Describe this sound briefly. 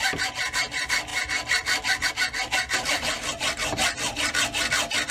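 Hacksaw cutting through the steel barrels of a double-barrelled 12-gauge shotgun held in a miter box. A few light knocks come first as the saw is set in place.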